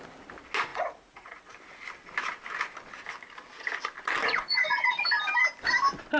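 Cardboard toy packaging handled and pulled apart, with scattered knocks and rustles, the loudest near the end. About five seconds in comes a quick run of short beeps at shifting pitches.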